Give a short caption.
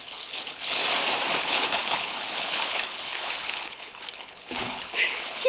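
Plastic wrapping and packing peanuts rustling and crinkling as a plastic-wrapped potted plant is pulled out of a cardboard box.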